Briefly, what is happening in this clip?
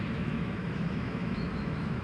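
Class 741.7 diesel locomotive's engine running with a low, steady drone as it hauls a train of freight wagons slowly round the curve.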